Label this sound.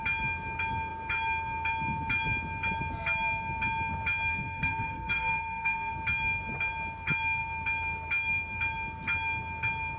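level crossing bell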